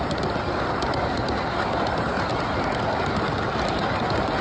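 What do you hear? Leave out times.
Large-scale model freight train rolling along its track, a steady running rumble with scattered sharp clicks as the wheels cross rail joints, heard close up from one of its cars.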